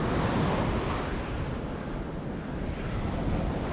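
Surf breaking on a sandy beach, with wind buffeting the microphone: a steady rushing noise with no distinct events.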